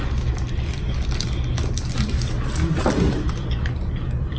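A person chewing a mouthful of grilled chicken sandwich on a soft bun: faint chewing with small scattered clicks over a low steady hum, and a brief murmur about three seconds in.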